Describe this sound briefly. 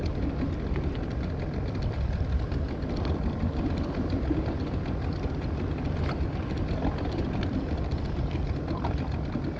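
Small outboard motor running steadily, an even low hum.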